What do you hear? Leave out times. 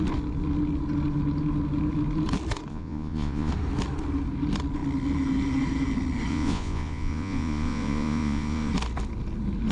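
Mountain bike rolling along a concrete sidewalk, heard from a handlebar-mounted camera: a steady loud rumble with frequent knocks and rattles as the tyres cross the slab joints, and road traffic alongside.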